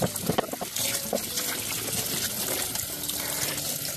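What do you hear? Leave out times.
Kitchen tap running a steady stream of water into the sink over a catfish being cleaned, an even splashing hiss. Scattered sharp knocks come from the fish and tools being handled in the sink.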